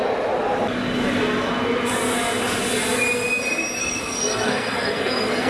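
Indian Railways passenger train at a station platform: a steady rumble of rail noise, with thin high-pitched wheel squeals briefly about three and a half seconds in.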